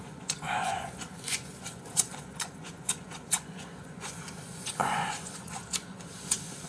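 Close-up eating sounds of instant ramen: two short slurps, about half a second in and again near the end, with a run of sharp wet clicks and smacks from chewing and chopsticks between them.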